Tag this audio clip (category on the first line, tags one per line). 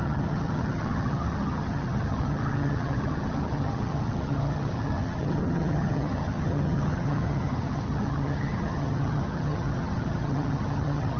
Soundscapes > Nature
soundscape
Dendrophone
data-to-sound
phenological-recording
raspberry-pi
artistic-intervention
field-recording
weather-data
natural-soundscape
sound-installation
alice-holt-forest
modified-soundscape
nature